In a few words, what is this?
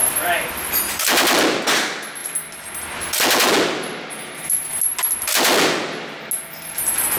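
machine gun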